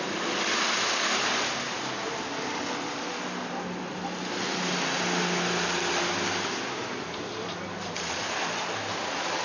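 Sea waves washing in, the noise swelling and ebbing in several surges, the strongest about half a second in. A faint low hum sounds through the middle.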